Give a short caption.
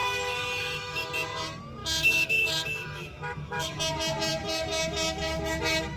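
A passing parade of Honda Gold Wing motorcycles and trikes: a siren wails slowly up and down while horns sound repeatedly in long steady toots, over the rumble of the bikes' engines.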